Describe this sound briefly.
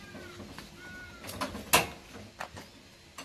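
Tie-down strap and rope being worked against a ute's metal tray.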